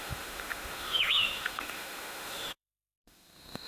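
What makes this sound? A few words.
bird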